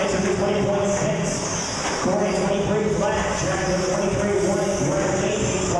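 Several 2WD electric short-course RC trucks racing, their motors whining in a few overlapping tones that rise and fall with throttle, with a knock a little over one and a half seconds in. Voices run underneath.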